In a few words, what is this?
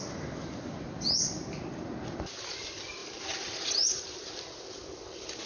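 bird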